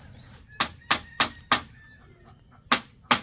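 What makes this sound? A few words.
hammer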